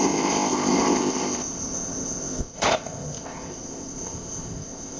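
Crickets chirping steadily in one high continuous tone. Over it, a busy scraping, rattling noise stops about one and a half seconds in, and a single sharp knock comes near three seconds.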